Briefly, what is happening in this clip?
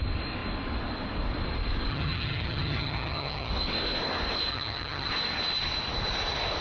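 Boeing 727's three Pratt & Whitney JT8D turbofans flying past low on approach.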